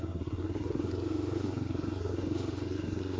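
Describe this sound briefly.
Honda 400EX-based ATV engines, air-cooled four-stroke singles.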